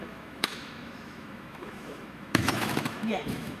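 A gymnast's feet striking a trampoline and a landing mat: a short burst of heavy thuds about two and a half seconds in, after a single sharp tap near the start.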